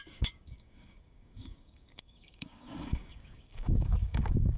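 A few sharp clicks, then hurried footsteps with heavy rumble on the microphone, and a single sharp bang near the end: a P2000 firecracker going off after a very short fuse.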